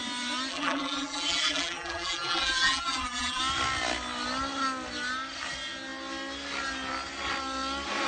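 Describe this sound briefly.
Synergy N7 nitro RC helicopter flying aerobatics: its engine and rotor note keeps rising and dipping as the load changes.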